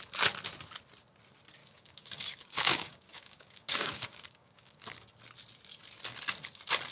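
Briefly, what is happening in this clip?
Baseball card packs being torn open, their wrappers crinkling in irregular bursts.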